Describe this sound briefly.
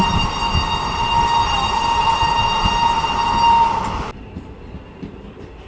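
Train horn sounding a brief blast.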